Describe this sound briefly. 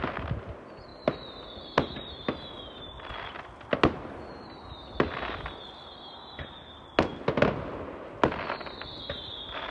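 Fireworks bursting at a distance.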